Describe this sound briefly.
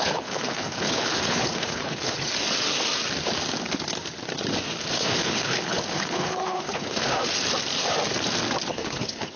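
Farmyard poultry clucking and calling, with a few short wavering calls, over a constant noisy hiss of rain and rustling.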